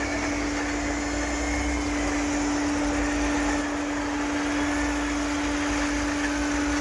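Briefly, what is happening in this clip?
Farm tractor engines running at a maize silage clamp: a steady drone with a constant hum underneath and engine pitch wandering up and down.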